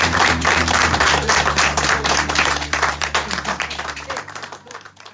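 A small audience applauding with dense, quick clapping that thins and fades away near the end.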